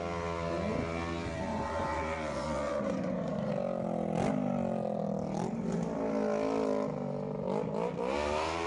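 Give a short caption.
Engine revving hard again and again, its pitch climbing and dropping repeatedly.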